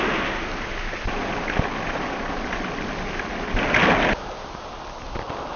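Rushing noise of wind and breaking sea around racing yachts, surging louder at the start and again about four seconds in. Scattered clicks of an old optical film soundtrack run through it.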